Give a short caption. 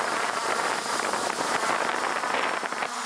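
Bugs 3 quadcopter's brushless motors and propellers running in flight, picked up by a camera mounted directly beneath them: a steady, many-toned buzz whose pitch shifts a few times as the motors change speed.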